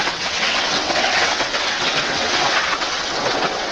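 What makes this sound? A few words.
skateboard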